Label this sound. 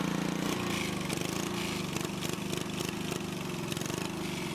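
lawn mower engine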